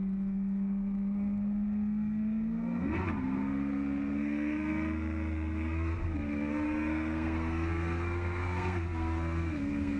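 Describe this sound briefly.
Motorcycle engine heard from on board while riding. Its note falls as the bike slows, holds fairly steady with a few quick blips.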